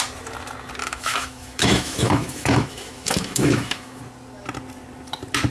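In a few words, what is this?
multimeter case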